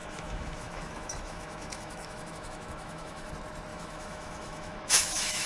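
A faint steady hum with a few light ticks. About four and a half seconds in, a loud aerosol spray hiss starts suddenly as a spray can is sprayed onto the freshly soldered ESC circuit board to clean it.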